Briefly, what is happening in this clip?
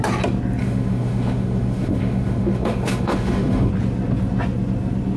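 Light clatter of kitchen utensils and dishes being handled.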